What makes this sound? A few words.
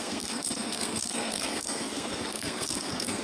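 watch crown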